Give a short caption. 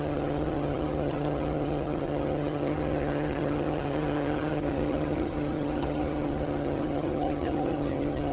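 Engine of a truck-mounted recovery crane running at a steady raised speed to power the crane as it lifts a wrecked car.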